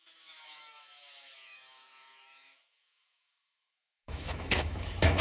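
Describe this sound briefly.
Sheet-metal gutter being cut out by hand: a loud, rapid, irregular run of crisp clicks and crunches with a low rumble underneath.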